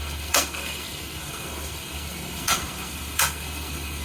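Metal spatula stirring chayote and dried shrimp in a wok, clinking sharply against the pan three times, about half a second in and twice in the second half, over a low steady hum.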